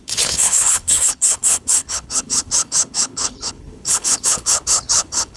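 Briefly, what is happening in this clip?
Greater coucal nestlings begging at the nest as the adult comes to feed them.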